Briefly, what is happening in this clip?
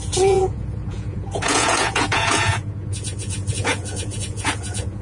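Canon iP2770 inkjet printer mechanism working.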